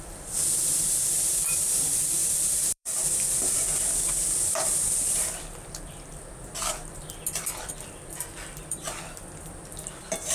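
Coconut milk, cashew and raisin paste sizzling as it hits the hot steel karai of mutton: a steady hiss that starts about half a second in and lasts about five seconds, with one brief break. Then a metal spatula scrapes and clicks against the karai as the mutton is stirred.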